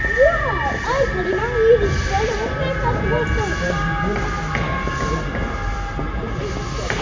Nördliche Innenstadt, Potsdam, Germany - Re-laying the stones in the Old Market
Soundscape in the late afternoon as stones are cut and knocked into place within the rather intricate patterns designed for paving the square. This whole central area of Potsdam is being restored back to it's former 18th century glory after the impact of the DDR. Some gains but certainly losses too as some impressively brutalist communist architecture is demolished.
24 October 2016